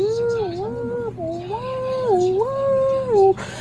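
A woman humming a wordless tune: a string of gliding notes that rise, hold and fall, stopping about three and a half seconds in.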